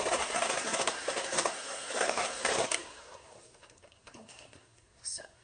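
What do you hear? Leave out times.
Electric hand mixer running with a steady whine, its beaters churning cake batter in a stainless steel bowl.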